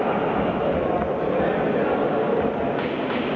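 Steady babble of crowd voices in a large sports hall, with a few faint knocks near the end.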